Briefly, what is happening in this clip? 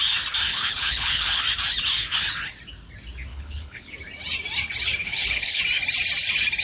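Jungle bush quail calling: a dense chorus of rapid, high chirping notes.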